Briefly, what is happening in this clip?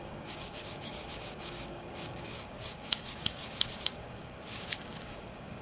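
Small motor and rack-and-pinion gearing of a SqueezeBlock haptic device whirring in a run of short, high, noisy bursts as its pressure plates are squeezed and released again and again. A few sharp clicks come in among the bursts.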